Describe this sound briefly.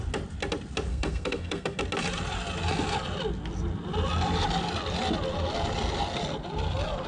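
Electric motor and drivetrain of a 1/10-scale RC crawler pickup whining, its pitch rising and falling with the throttle as it crawls over loose dirt.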